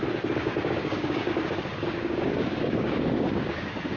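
Norfolk Southern freight train rolling past, steel wheels on the rails giving a dense run of fast clicks over a steady hum.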